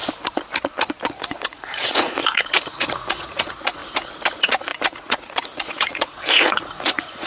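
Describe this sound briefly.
Cooked snails being sucked out of their shells.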